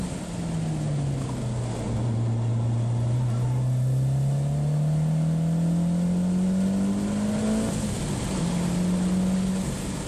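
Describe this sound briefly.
Mitsubishi Lancer Evolution X's turbocharged 2.0-litre four-cylinder heard from inside the cabin at track speed, over tyre and wind noise.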